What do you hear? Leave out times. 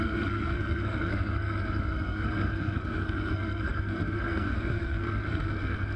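Engine of a small snow-plowing machine running steadily under load as it pushes through deep snow.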